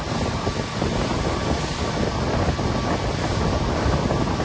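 Steady rush of wind buffeting the microphone and water churning past a moving boat at sea.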